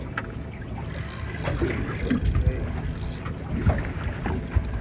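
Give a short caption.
Boat ambience on open water: a steady low rumble of wind on the microphone and water against the hull, with a few faint knocks.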